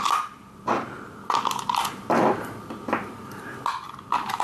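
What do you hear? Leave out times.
Hands handling a Braun Nizo 801 Macro Super 8 camera and its plastic battery holder: irregular clicks, rattles and scrapes as the battery compartment is opened and the holder with its cells is taken out and handled, in quick runs with short pauses. A faint steady high tone sits underneath.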